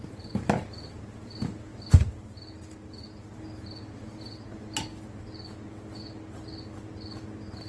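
A cricket chirping steadily, about two chirps a second, over a low steady hum. A few knocks from work on the table cut in, the loudest a heavy thump a little over one and a half seconds in and a sharp click about four and a half seconds in.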